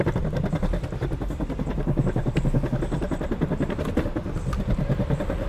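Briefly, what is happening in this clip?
Longboard wheels rolling over pavement slabs.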